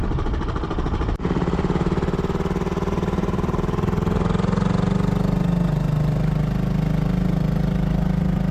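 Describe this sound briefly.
Small Honda four-stroke outboard on an inflatable dinghy running at a steady speed, pushing the dinghy along.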